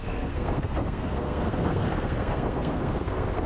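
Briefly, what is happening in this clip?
Wind buffeting the microphone of a moving motorcycle: a loud, steady rush of wind noise.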